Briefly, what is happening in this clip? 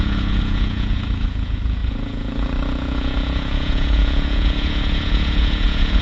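Suzuki DR650 single-cylinder engine running steadily under way on a gravel road, with wind and tyre noise.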